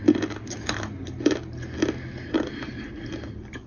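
A person chewing edible clay slate, with crisp crunches about every half second as the dry clay breaks between the teeth.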